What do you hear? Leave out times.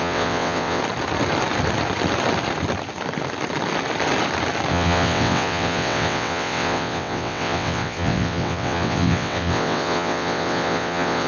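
Steady rain falling on a concrete rooftop terrace and its plant pots.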